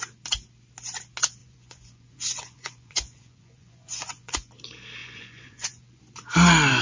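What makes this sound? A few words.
baseball cards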